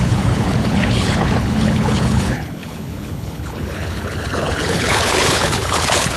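Lake waves washing and splashing against a steel seawall, with wind on the microphone; the wash grows louder in the second half.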